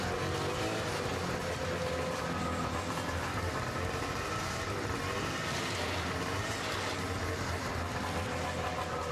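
Arctic Cat Z 580 snowmobile's two-stroke twin engine running steadily at around 3,000 rpm.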